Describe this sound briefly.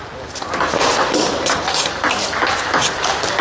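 Table tennis rallies: the celluloid ball clicking off the rackets and bouncing on the table in quick back-and-forth runs of strokes, with short pauses between points.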